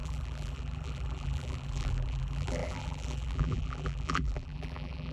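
Can-Am Spyder's engine idling steadily while the three-wheeler stands still, with a single sharp click a little past the halfway point.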